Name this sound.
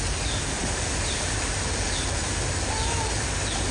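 ambience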